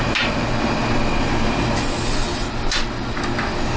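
Two sharp clicks of aluminum angle brackets being handled against an aluminum radiator frame, about half a second in and again near three seconds, with a few fainter ticks, over a steady low hum of background noise.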